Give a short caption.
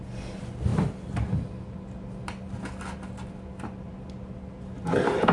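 Hands handling craft supplies and a picture frame on a wooden side table: scattered light clicks and taps.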